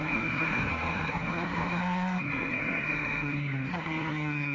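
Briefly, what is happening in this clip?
YCF 125cc four-stroke single-cylinder pit bike engine at racing speed, heard from a camera on the bike: the revs climb through the gears with a sudden drop in pitch at each upshift, and fall away in long glides as it slows for corners. A steady high whine sits over the engine note throughout.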